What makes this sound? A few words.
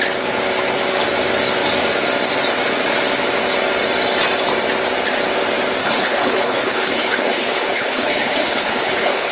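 gas burner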